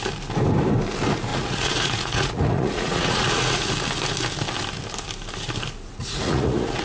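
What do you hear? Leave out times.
Close-miked crunching and chewing of chunks of dyed, pasted chalk block: irregular gritty crunches over dull low thuds.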